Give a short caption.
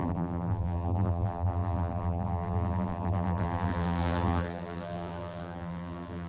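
Toyota Grandia van's turbo-diesel engine running through an aftermarket turboback exhaust, a loud, deep, steady drone.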